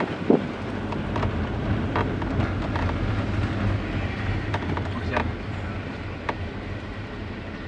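Engine and road noise inside the cabin of a moving Mitsubishi Lancer, a steady low drone that eases off over the last few seconds.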